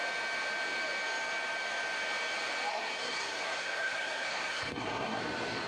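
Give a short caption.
Truck-mounted turbojet engine running steadily.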